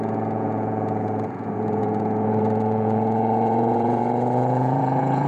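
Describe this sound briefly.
Exhaust of a Stage 1 tuned Ford Focus RS under way, with road and wind noise. The engine note climbs steadily as the car accelerates through a gear.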